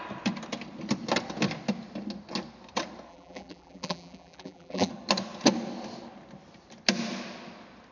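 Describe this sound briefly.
Irregular clicks, knocks and scrapes of a sheet-metal frequency-converter housing being handled and pushed back into place in a mixing pump's steel frame.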